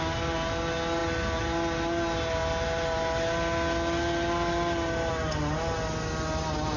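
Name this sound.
power saw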